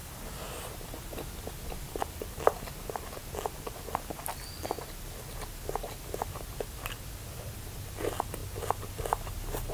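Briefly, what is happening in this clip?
Close-miked chewing of fried rice.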